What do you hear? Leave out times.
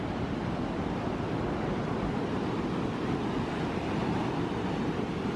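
Rushing roar of Agate Falls, a large waterfall, as a steady wash of white water.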